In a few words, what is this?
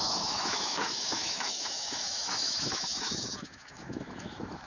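rattlesnake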